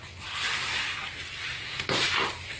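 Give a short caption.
Hands kneading a large batch of crumbly bread dough in a wide bowl: faint, repeated rubbing and squishing strokes.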